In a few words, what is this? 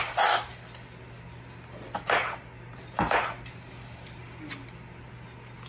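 kitchen knife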